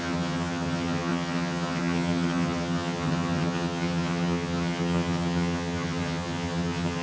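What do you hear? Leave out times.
Open-header V8 of a front-engine dragster running at low revs in the rollout after a pass, mixed with wind rushing over the on-board microphone.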